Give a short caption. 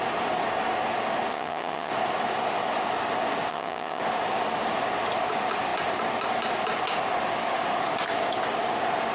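Large stainless steel stockpot of soup cooking on a burner: a steady rushing hiss.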